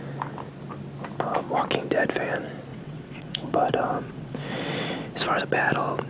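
Soft whispered speech with the rustle of glossy magazine pages being turned and smoothed flat by hand, and a sharp click about three and a half seconds in.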